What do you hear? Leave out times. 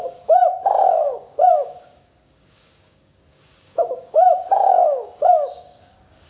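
Spotted dove (tekukur) cooing.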